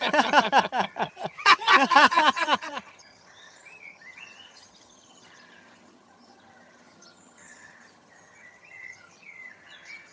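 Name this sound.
well pulley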